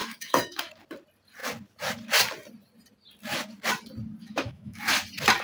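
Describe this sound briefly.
Cleaver slicing and shaving the husk off young green coconuts on a wooden chopping block.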